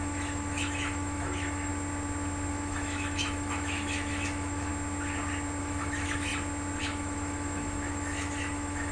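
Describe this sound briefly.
Pet budgerigars chirping in short, scattered calls, over a steady low hum.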